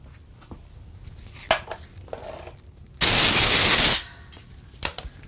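A loud hiss of pressurised spray from a nozzle, lasting about a second, near the middle, during carburetor cleaning. Before it come a few light clicks of small carburetor parts being handled.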